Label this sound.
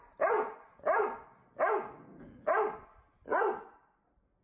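dog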